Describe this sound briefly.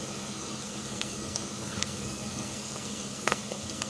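Chopped onions frying in hot oil in a steel pot: a steady sizzle with a few sharp ticks.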